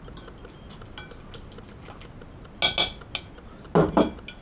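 Glass mixing bowl clinking and knocking: two sharp clinks about three seconds in and a lighter one just after, then two heavier knocks about a second later.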